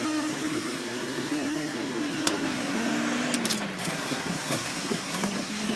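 Level crossing barriers rising with a steady mechanical hum that stops about three and a half seconds in, as the booms reach the top. Queued cars then pull away and drive over the crossing, their engines rising and falling in pitch.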